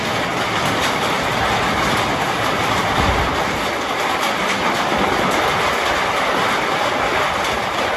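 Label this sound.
rain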